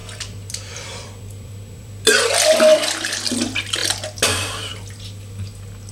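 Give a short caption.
A man retching and vomiting into a toilet bowl, the liquid vomit splashing into the water.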